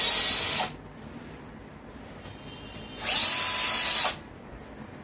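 Cordless drill running in two short bursts of about a second each, drilling marks into the wall through the rack's mounting holes.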